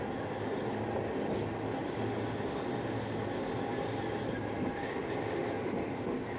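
Hankai Tramway streetcar running along street track, heard from on board: a steady rumble of wheels on rail and running gear under a low hum, with a few light clicks.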